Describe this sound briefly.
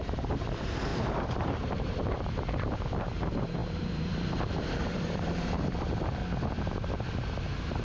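Kawasaki Z900RS inline-four engine running under way with heavy wind noise on the microphone.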